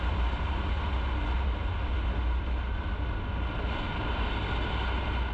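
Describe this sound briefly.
Motorcycle being ridden at a steady speed: a low engine hum under heavy wind and road noise on the onboard microphone.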